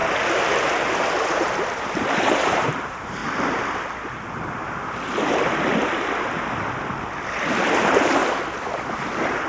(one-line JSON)
{"title": "Play of the waves, White Sea, Russia - Play of the waves", "date": "2014-06-15 19:50:00", "description": "Play of the waves.\nПлеск волн.", "latitude": "65.83", "longitude": "40.52", "altitude": "9", "timezone": "Europe/Moscow"}